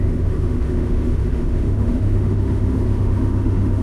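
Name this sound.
car engine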